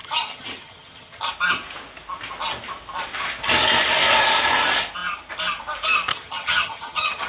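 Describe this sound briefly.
Geese honking and calling over and over in short bursts.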